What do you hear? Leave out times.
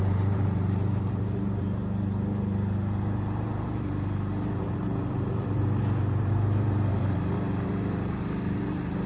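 Yardworks self-propelled gas lawn mower running steadily while cutting grass. Its level rises and falls a little as the mower moves back and forth.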